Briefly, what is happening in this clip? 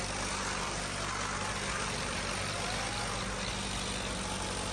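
Diesel tractor engine running steadily under load as it pulls an 18-plate disc harrow through the soil.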